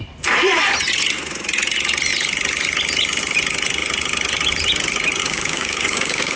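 Engine sound of a miniature toy tractor starting about half a second in, then running steadily with a fast buzzing rattle.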